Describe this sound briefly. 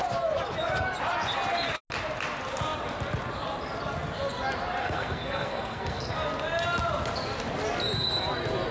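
Indoor volleyball rally in a large hall: players and spectators shouting and calling out indistinctly.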